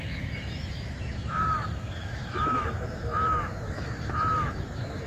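A crow cawing four times, spread over about three seconds, over a steady low background rumble.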